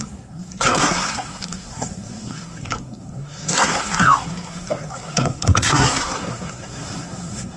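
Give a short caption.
Handling noise on a plastic fishing kayak: several sharp knocks and bumps against the hull and fittings.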